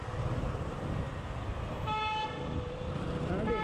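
A vehicle horn honks twice: a short blast about two seconds in and another near the end. Beneath it runs the steady low rumble of the motorcycle ride through traffic.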